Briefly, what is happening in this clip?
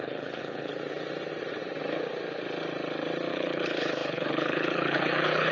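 Motor vehicles passing along the road.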